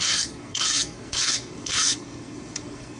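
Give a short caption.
Hand file stroked across the hardened steel tip of a center punch made from an old cold chisel.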